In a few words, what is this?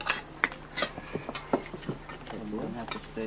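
knocking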